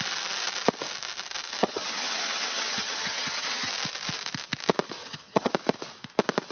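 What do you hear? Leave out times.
Fireworks display.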